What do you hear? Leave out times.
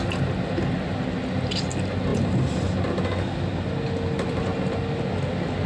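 A person eating chicken noodles: soft chewing and slurping, with a few light clicks of a metal fork and porcelain spoon against the bowl, over a steady low background hum.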